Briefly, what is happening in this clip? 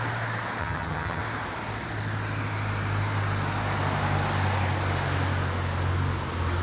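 Road traffic with a steady low engine hum.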